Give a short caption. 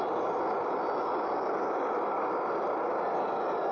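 Jet engines of four General Dynamics F-16 Fighting Falcons at takeoff power during a formation takeoff roll and climb-out.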